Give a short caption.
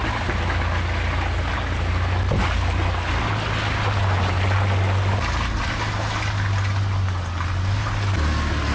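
Toyota Land Cruiser 80 series (FZJ80) driving off-road, its 4.5-litre straight-six running under a steady heavy rumble, with water splashing and sloshing around the truck.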